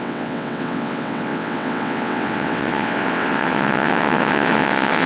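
Road traffic noise, a steady rushing sound that grows louder throughout.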